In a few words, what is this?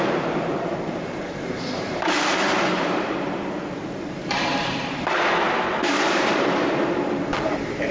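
target board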